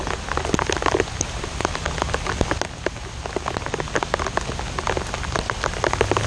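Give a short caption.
Rain falling on a GoPro Hero4 Session camera and the ground around it.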